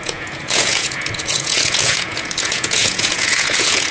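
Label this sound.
plastic wrap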